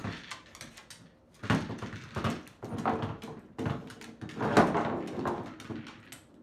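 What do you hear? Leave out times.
K9 Connectables Kibble Connector, a plastic treat-dispensing puzzle toy, being nosed and pushed by a dog across a wooden floor: irregular knocks and clatters as it bumps and rolls, with short pauses between bouts.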